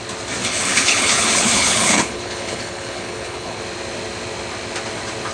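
Small electric model railway locomotive whirring as its motor and gears drive it along a short test track. The whirr grows louder for about two seconds, then stops with a click, and the loco's motor gear now meshes properly with the axle gear. A faint steady hum continues, with one more click near the end.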